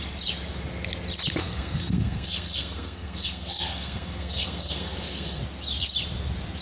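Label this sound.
bird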